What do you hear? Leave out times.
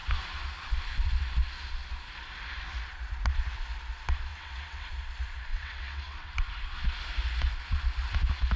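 Skis running and scraping over the snow on a downhill run, with wind buffeting the microphone in a gusty low rumble and a few sharp clicks.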